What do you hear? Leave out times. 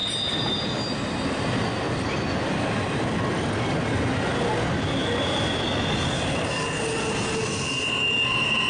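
Double-stack intermodal freight train's well cars rolling past with a steady rumble of wheels on rail. High-pitched wheel squeals come and go throughout, some sliding a little in pitch.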